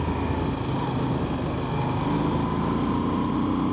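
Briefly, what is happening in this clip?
Motorcycle engine running under way, its pitch rising and falling slowly several times as the throttle is worked through the bends, over a steady rush of noise.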